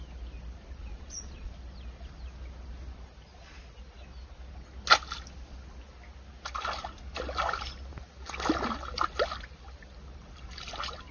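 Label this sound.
fish splashing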